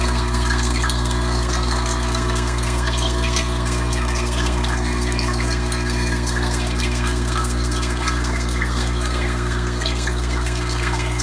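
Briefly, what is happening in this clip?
Aquarium filter running: water splashing and dripping from its outflow into the tank over a steady low hum.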